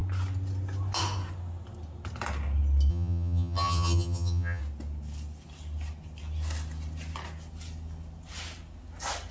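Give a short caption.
Irregular metallic clicks and clinks of valve parts and a hand tool being worked on an aluminium LS cylinder head during valve assembly.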